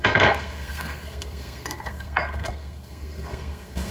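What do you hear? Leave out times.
A wooden cutting board and a steel knife being set down and handled on a granite kitchen countertop.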